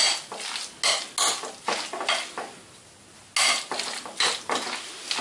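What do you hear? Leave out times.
Spoon clinking and scraping against a glass bowl while a chopped seafood salad with salsa rosa is stirred: irregular clicks and scrapes.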